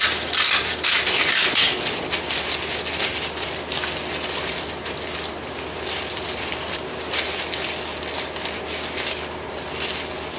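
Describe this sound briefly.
Kitchen food preparation: a utensil scraping and clicking against cookware in a quick, irregular run.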